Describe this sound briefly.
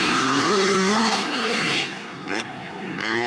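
Small motocross bike engines revving up and down over and over as riders accelerate, shift and back off.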